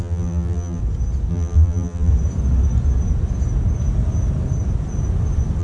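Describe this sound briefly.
Steady low outdoor rumble, with a thin, high, steady trill of night insects running over it.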